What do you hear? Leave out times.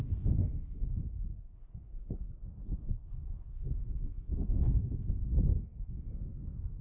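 Wind buffeting the microphone in irregular gusts, with rustling and small knocks as a young German shepherd puppy moves about on a raised mesh dog cot.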